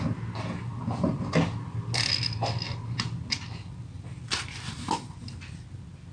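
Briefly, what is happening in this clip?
Screwdriver turning a wall outlet's metal mounting screw: irregular small clicks and metal-on-metal scrapes, a few of them sharper.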